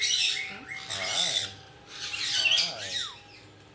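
Caiques squawking and chattering in short shrill bursts, about three of them, with a brief falling whistle about three seconds in.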